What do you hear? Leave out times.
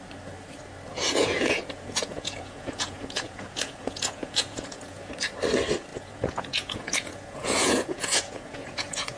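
Close-miked eating of hot and sour glass noodles with boiled eggs: steady chewing with many small mouth clicks, broken by several short slurps of noodles.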